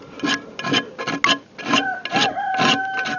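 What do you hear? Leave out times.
Rusty frying pan being scraped hard by hand, a quick run of sharp, irregular scraping strokes with a couple of brief squeaks.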